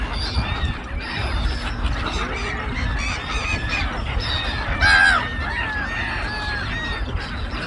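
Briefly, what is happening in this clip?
A large flock of gulls calling constantly, a dense chorus of overlapping short squawks.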